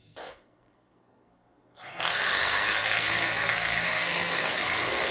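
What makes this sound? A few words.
impact driver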